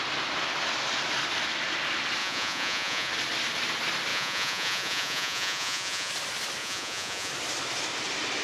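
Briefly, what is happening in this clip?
Beyer-Garratt AD60 articulated steam locomotive No. 6029 hauling a passenger train past.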